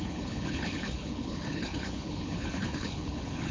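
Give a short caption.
Freight train cars, covered hoppers and tank cars, rolling past at close range: a loud steady rumble of steel wheels on the rails, with light clicks as the wheels cross rail joints.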